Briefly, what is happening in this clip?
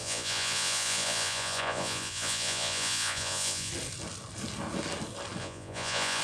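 Soap-soaked sponges squeezed and kneaded by hand in thick suds.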